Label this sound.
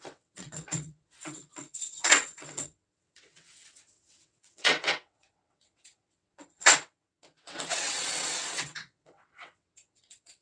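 cordless screwdriver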